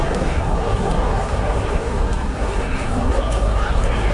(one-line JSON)
{"title": "l'viv, prospekt svobody - police et chants de noël", "date": "2013-01-15 22:56:00", "description": "Prospekt svobody. Traditionnal chants, ukrainian language\nSingers gather during the period of christmas to share their chants with the population. They walk back and forth on the square, on the melted crispy snow", "latitude": "49.84", "longitude": "24.03", "altitude": "278", "timezone": "Europe/Kiev"}